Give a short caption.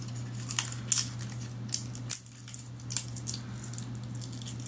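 Waxed paper wrapper of a Starburst fruit chew crinkling as fingers unwrap it, in scattered sharp crackles, over a steady low hum.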